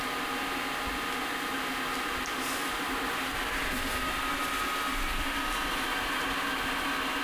multi kitchen machine
Raw multifunction kitchen machine sound from start to finish, on/off clicks and iddle beep sound. Captured in a middle size kitchen (some reverb) with zoom H4n. Normalized/render in Reaper.